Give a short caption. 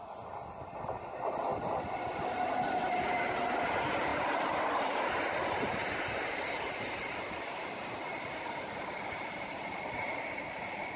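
Rhaetian Railway metre-gauge electric train passing at close range.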